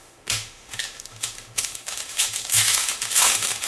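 Trading cards clicking and snapping as they are flicked through by hand, then a plastic card-pack wrapper crinkling for about a second near the end as the cards are pulled out of it.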